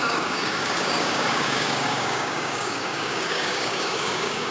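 Steady roadside traffic noise, a continuous hum of passing vehicles with no single sound standing out.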